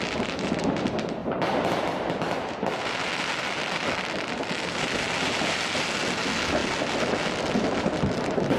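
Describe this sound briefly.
Many fireworks and firecrackers going off at once: a dense, unbroken stream of overlapping bangs and crackling with no pauses.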